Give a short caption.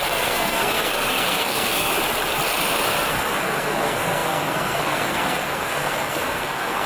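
Swollen river rapids rushing, a steady roar of churning whitewater.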